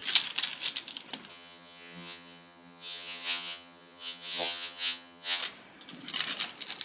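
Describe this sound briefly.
A large kitchen knife cutting through a baked sheet-pan pancake, its edges nice and crispy, and pressing down onto the parchment paper beneath: a series of short crinkling, scraping strokes.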